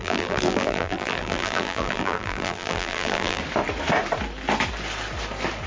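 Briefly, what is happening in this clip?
Cardboard box flaps being opened and plastic-wrapped cables rustled and lifted out, with an irregular run of crinkles, scrapes and sharp knocks.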